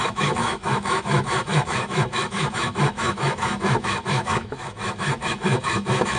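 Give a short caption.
Hand saw cutting through a green bamboo pole in fast, even strokes.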